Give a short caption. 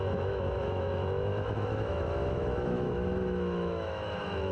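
Super sprint race car engine heard from onboard at racing speed.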